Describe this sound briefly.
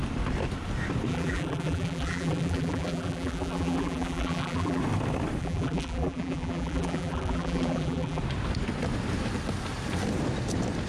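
Electric skateboard wheels rolling over a concrete path: a steady low rumble with many small ticks from cracks and grit, mixed with wind buffeting the microphone.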